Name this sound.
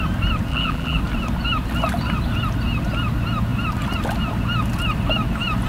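geese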